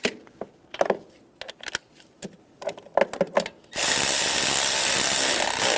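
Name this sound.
power tool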